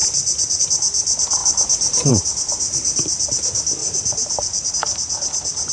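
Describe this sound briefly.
A steady, unbroken chorus of insects: a high continuous whine at two pitches.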